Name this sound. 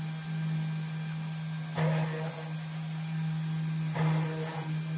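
CNC machine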